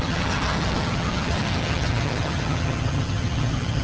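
An engine running steadily with a low hum. Just under two seconds in, its note shifts lower and it grows a little louder.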